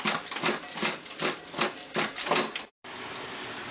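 A water bottle on a CO2 line with a carbonation cap being shaken hard to carbonate it, sloshing in a rhythm of about three shakes a second. It cuts off abruptly near the end and gives way to a steady background noise.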